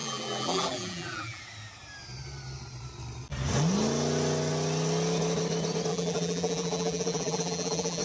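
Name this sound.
car engine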